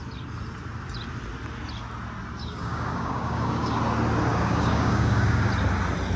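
Car engine and road noise, growing louder to its loudest about four and a half seconds in and then easing off.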